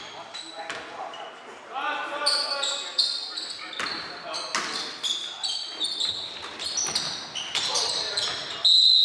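A basketball bouncing on a hardwood gym floor among many short, high sneaker squeaks, with players calling out in a reverberant gym; the loudest squeak comes near the end.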